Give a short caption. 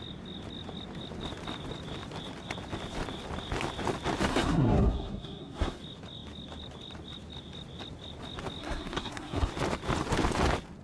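An insect chirping steadily in a high, evenly pulsed trill.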